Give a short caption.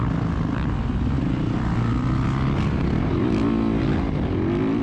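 Yamaha YZ450FX's single-cylinder four-stroke engine under hard riding on a motocross track, its pitch repeatedly rising and falling as the rider accelerates and shifts.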